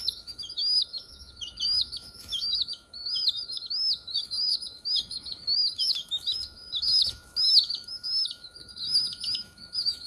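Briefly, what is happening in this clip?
Several newborn chicks peeping without a break: rapid, high-pitched, overlapping cheeps, each a short arched note.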